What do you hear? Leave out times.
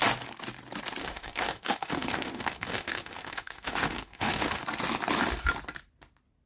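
Clear plastic bags crinkling and rustling as pink plastic toy kitchen pieces are handled and unwrapped, in long stretches broken by a few short pauses.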